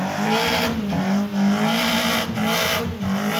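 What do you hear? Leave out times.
Toyota Corolla's 2ZZ-GE 1.8-litre four-cylinder engine revved hard over and over.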